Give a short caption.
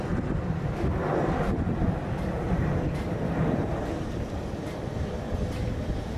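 Distant Boeing 737-800's CFM56-7B turbofan engines at takeoff thrust: a steady low rumble as the airliner rolls down the runway and lifts off.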